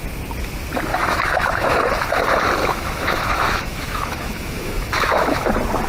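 Water sloshing and splashing as a plastic bag is dipped and swished in shallow water at the bank, in two irregular bursts: one from about half a second in, and a shorter one near the end.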